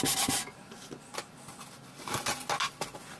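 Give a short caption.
Cloth scrubbing a wet, soapy painted metal cabinet in fast back-and-forth strokes.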